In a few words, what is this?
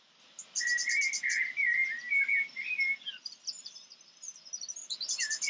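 songbird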